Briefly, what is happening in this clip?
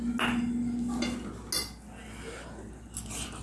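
Metal fork clinking and scraping against a bowl of instant noodles as they are twirled up and eaten, with a few sharp clicks.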